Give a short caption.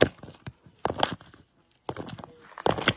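Tortoise shells scraping and knocking on loose gravel as one tortoise shoves an overturned tortoise along the ground.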